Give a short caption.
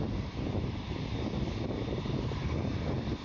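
Boeing 787-8 Dreamliner's jet engines running at low taxi power as the airliner taxis close by: a steady rumble with a faint high whine over it.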